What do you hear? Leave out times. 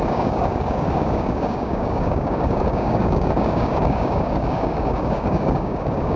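A turbocharged Mazda MX-5's four-cylinder engine running at speed up a hillclimb course, heard from a camera mounted on the outside of the car. Heavy wind buffeting on the microphone largely covers the engine, making a steady, low rumbling noise.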